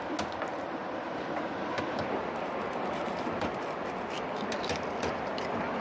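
Knife blade clicking and tapping against a plastic cutting surface while a fish is filleted: sharp clicks at irregular moments, about seven in all, over a steady background hiss.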